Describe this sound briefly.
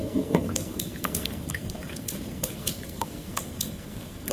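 Water dripping and splashing: many irregular small plinks of drops over a low, steady wash.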